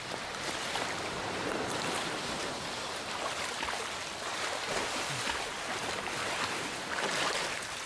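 Running footsteps splashing through shallow water at the shoreline, over the wash of the surf, with a man's short falling grunt near the end.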